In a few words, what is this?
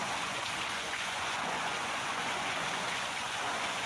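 water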